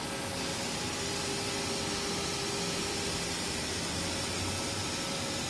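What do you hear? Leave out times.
Steady machine noise in a stone workshop.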